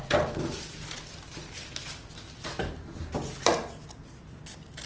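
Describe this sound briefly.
Hand scissors snipping through folded paper as shapes are cut out, with paper rustling between the cuts. The snips come irregularly.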